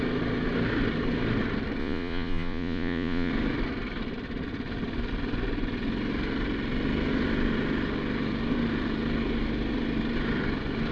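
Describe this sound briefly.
Snow bike's 9 hp Lifan single-cylinder four-stroke engine running steadily under way.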